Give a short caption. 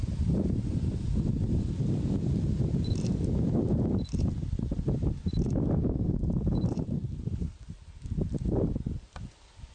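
Strong wind buffeting the microphone in loud, rumbling gusts that drop out briefly a few times.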